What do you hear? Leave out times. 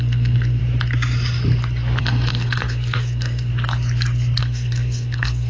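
Domestic cat eating food off a spoon: faint, irregular small clicks of licking and chewing throughout, over a steady low hum.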